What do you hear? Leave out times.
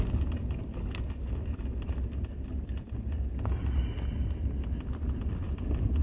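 Road and engine noise inside a moving car's cabin.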